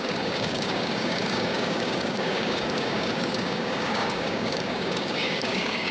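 Steady road and tyre noise of a car at highway speed, picked up inside the car by a dashcam. A faint higher tone joins it near the end.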